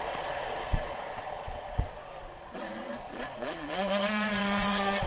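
Suzuki RM85 single-cylinder two-stroke motocross engine being ridden hard: the revs fall away, blip up and down, then hold steady at a high pitch. A couple of sharp knocks come near the end.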